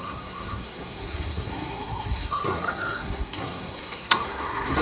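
A series of faint, thin whistled notes, each about half a second long and slightly rising, over low barn background noise. Near the end a louder rattling, clattering noise starts up.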